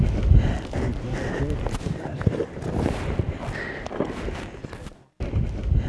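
Boots scuffing and crunching on rock and loose stone as a hunter moves over a rocky ledge, with irregular small knocks and clothing rustle. The sound drops out for a moment about five seconds in.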